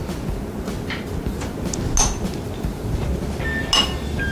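Two light clinks of a glass mixing bowl against a plate as salad is tipped out of it, about two seconds in and again about four seconds in, the second ringing briefly.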